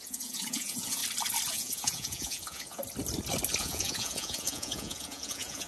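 Water running into a bowl of diced cocoyam to rinse them, with heavier splashing and sloshing from about halfway through.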